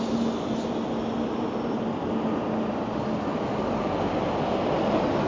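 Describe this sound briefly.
Steady rushing road and wind noise from riding a bicycle through city traffic, slowly growing louder.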